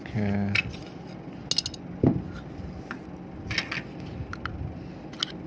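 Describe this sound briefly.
Small metal hand tools and a plastic phone-charger case being handled: scattered sharp clicks and clinks.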